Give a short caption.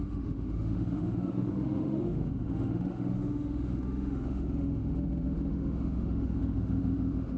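Suzuki V-Strom 650's V-twin engine running under way.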